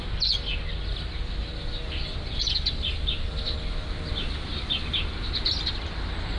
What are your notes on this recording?
In the plaza, Birds singing, Sound of the waves, There mower noise nearby